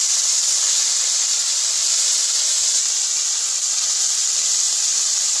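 Hot oil sizzling steadily as a pan of small whole fish fries in a metal kadai, the first side of the fish frying.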